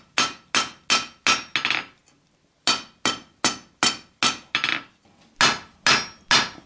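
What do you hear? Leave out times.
Hand hammer striking a hot round bar on an anvil while forging.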